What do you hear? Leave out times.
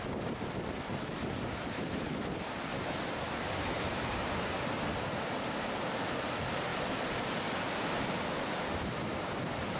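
Baltic Sea surf breaking and washing up a sandy beach, a continuous rush of waves swelling and easing, with wind buffeting the microphone.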